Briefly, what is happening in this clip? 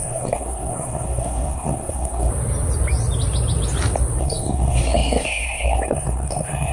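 Outdoor garden ambience: a steady high-pitched insect drone with a few short bird chirps and low wind rumble on the microphone.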